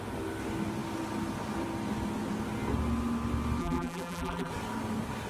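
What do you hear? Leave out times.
Outboard motor running steadily at speed under load, towing inflatable tubes, with wind and rushing water.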